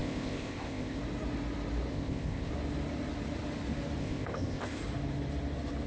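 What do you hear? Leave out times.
Scania R tractor unit's diesel engine idling steadily, with a few light clicks from parts being handled.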